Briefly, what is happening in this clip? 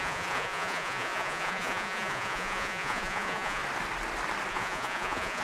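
Large theatre audience applauding steadily.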